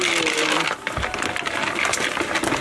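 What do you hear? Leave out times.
Dry grain feed and alfalfa pellets rattling and pouring into a bowl as they are scooped and mixed, with the plastic feed bag crinkling: a run of small quick clicks and rustles.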